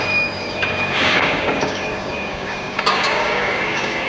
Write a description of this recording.
The beautiful train line between Benevento and Avellino in the rural area of Irpina is threatened to be shut down in October 2012. Also the line between Avellino and Rocchetta is facing its end. The closing of the rail lines is a part of a larger shut down of local public transport in the whole region of Campania. The recordings are from the train station of Altavilla and composed as an homage to the Benevento-Avellino -and Avellino-Rocchetta line. Recorded with a shotgun and a Lavalier microphone.